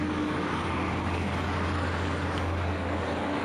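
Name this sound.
motor vehicle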